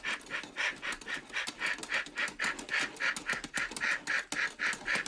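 Steam locomotive chuffing in a quick, even rhythm of puffs that grows steadily louder as the train draws into the station.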